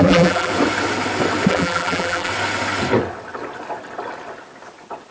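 Hotpoint Ultima WT960 washing machine on a boil wash: water sloshing in the drum and a steady machine hum that cuts off sharply about three seconds in. After the cutoff come faint drips and trickles in the drum.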